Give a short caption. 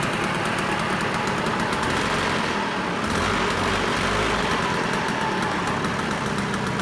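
Old Kinetic Honda scooter's small two-stroke engine running, first at idle.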